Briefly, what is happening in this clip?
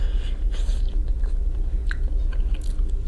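Close-up chewing and biting: a mouth working through fried capelin and potato, with many small wet clicks and a little crunch, over a steady low hum.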